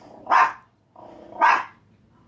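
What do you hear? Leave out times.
Dogs barking at a television.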